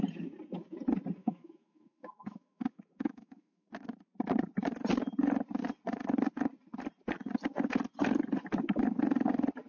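Mountain bike clattering and rattling as it rolls over a rough, rocky dirt trail: irregular runs of sharp clicks and knocks over a low rumble, sparse at first and near-continuous in the second half.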